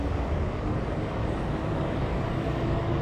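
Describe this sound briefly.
City road traffic.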